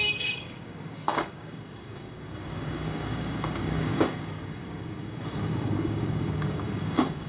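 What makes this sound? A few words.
vehicle horn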